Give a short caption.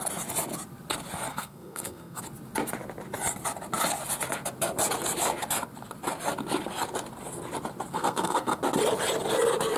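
Hands opening a small cardboard Potensic ATOM SE battery box and handling the drone battery.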